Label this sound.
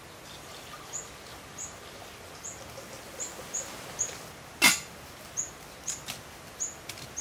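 bird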